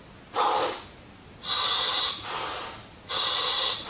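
Scuba regulator's alternate air source (octopus second stage) being test-breathed: a short sharp blast of air about half a second in, then two breaths, each a loud hissing inhalation through the demand valve followed by a softer exhalation. The regulator is working properly, giving air easily.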